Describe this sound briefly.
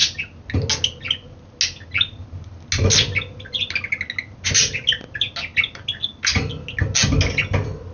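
A pair of budgerigars chattering.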